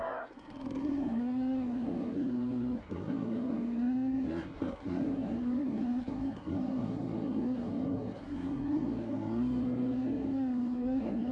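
Enduro dirt bike engine under throttle, held at steady revs for one to two seconds at a time, with the throttle briefly chopped between bursts about five times.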